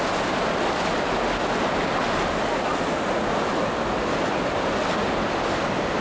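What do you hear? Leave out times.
Ocean surf breaking and washing onto the beach in a steady, continuous rush, with some wind.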